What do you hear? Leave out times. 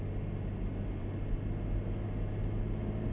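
Car engine and road rumble heard from inside the moving car's cabin.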